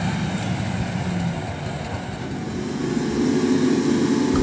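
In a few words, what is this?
mixer truck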